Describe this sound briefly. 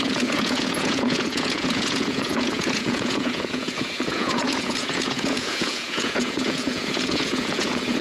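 Mountain bike rattling and clattering as it rolls fast down a rough, rocky trail, with a steady run of quick irregular knocks and tyres crunching over dirt and stones.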